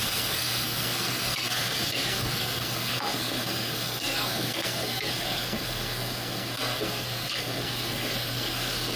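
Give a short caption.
Chicken pieces frying in hot oil in a metal pan: a steady sizzle.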